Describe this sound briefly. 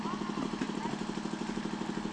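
An engine idling steadily nearby, with a rapid, even pulse, like a motorcycle or small engine ticking over. A few short high chirps sound over it.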